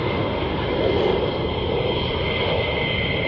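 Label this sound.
jet engine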